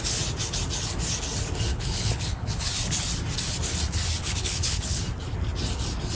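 A cloth rag rubbing stain onto a wooden chisel handle: a quiet, steady, scratchy rubbing made of many quick little strokes.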